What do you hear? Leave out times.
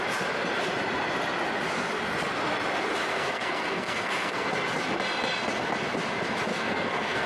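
Loaded container flat wagons of a freight train rolling past close by: a loud, steady rumble of steel wheels on the rails.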